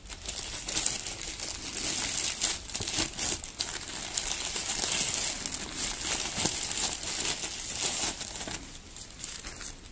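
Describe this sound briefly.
Thin plastic packaging crinkling and rustling as a power strip in its plastic bag is pulled out of a cardboard box and unwrapped.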